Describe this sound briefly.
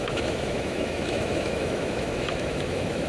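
Steady rolling and wind noise of a bicycle riding on city pavement, with about four sharp clicks or rattles spread through it.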